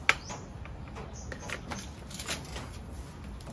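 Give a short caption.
Scattered light clicks, knocks and rustles of tools and stored objects being handled and moved while rummaging.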